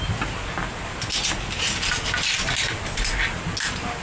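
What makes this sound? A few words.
spoon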